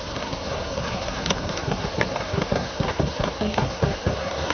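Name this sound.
horse hooves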